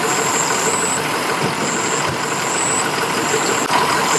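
Engines idling steadily, with a high-pitched buzz that comes and goes about once a second.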